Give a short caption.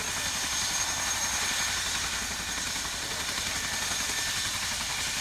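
RAF Chinook twin-rotor helicopter running on the ground with both rotors turning, its two turboshaft engines giving a steady rotor and engine noise with a thin high whine over it.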